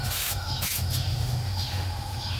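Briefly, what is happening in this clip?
Steel trowel scraping and spreading cement mortar, and hollow concrete blocks being set and tapped into place: a series of short scrapes and knocks, over a steady low hum and a thin high tone.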